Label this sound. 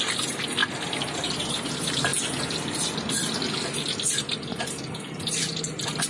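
frying oil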